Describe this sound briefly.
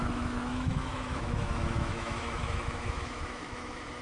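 Electric motor of a Tornado RC 9.6-volt toy boat running at speed with a steady whine, over the hiss of its hull cutting the water. It fades as the boat runs off.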